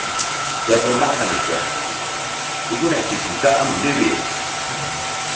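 A loud, steady hiss with a faint, steady high tone in it, under a man speaking a few short phrases into a microphone, about half a second in and again around the middle.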